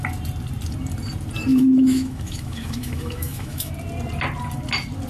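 Soft, faint taps and patter of grated boiled egg being sprinkled onto a thick curry, over a low steady hum, with a short low tone about two seconds in.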